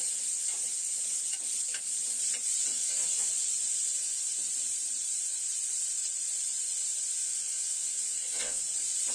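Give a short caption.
Chopped onion sizzling steadily in hot ghee in a pressure cooker, the sizzle starting as the onion goes in. A steel spoon scrapes and clicks against the pot as the onion is stirred and fried.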